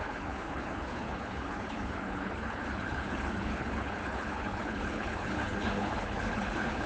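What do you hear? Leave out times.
ChME3T shunting diesel locomotive, with its six-cylinder K6S310DR diesel engine, running as it draws a freight train toward the listener.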